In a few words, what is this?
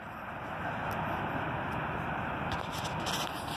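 freight train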